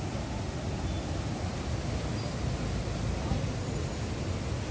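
Steady rushing of the Alaknanda river in flood: a fast, swollen, muddy torrent running high.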